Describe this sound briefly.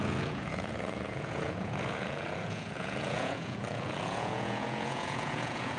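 Several demolition derby trucks' engines revving over and over, their pitches rising and falling across one another as the trucks push and ram in the mud, with occasional sharp knocks of impacts.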